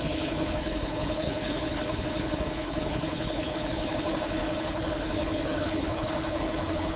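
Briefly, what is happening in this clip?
CO2 laser cutting machine running while it cuts sheet material: a loud, steady two-note hum over an even rush of fan and air noise, with a few faint brief hisses.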